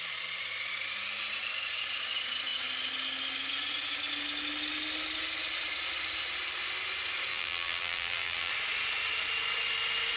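Brushless motor and gear drivetrain of a Tamiya Konghead 6x6 RC truck whining with its wheels spinning free in the air, as the throttle is eased steadily open. The whine climbs slowly and evenly in pitch as the motor speeds up.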